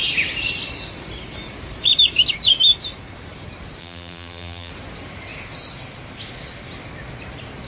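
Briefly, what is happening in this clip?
Outdoor garden ambience: birds chirping in several short clusters over a steady, high insect drone that stops and starts.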